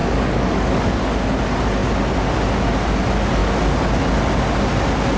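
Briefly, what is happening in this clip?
Car ferry under way, heard from its open deck: a steady rush of wind on the microphone and sea noise over the low, constant drone of the ship's engines.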